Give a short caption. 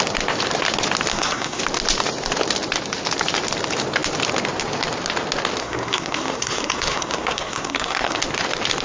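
Wood fire crackling in a wood stove: a steady run of irregular sharp pops and snaps.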